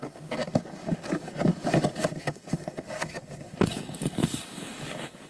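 Hands handling a small homemade paper toy house: light rustling and small taps and clicks, with one sharp knock about three and a half seconds in.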